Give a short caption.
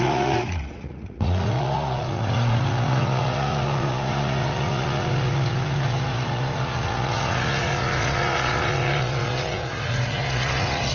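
Engine of a lifted Chevy pickup held at high revs as it churns through mud. Its pitch drops and climbs again several times as the truck bogs down and the throttle comes back on.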